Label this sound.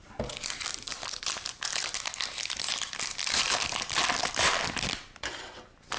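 foil wrapper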